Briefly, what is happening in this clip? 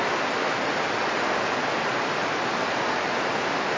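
Steady rain falling on leaves and foliage: an even hiss with no single drops standing out.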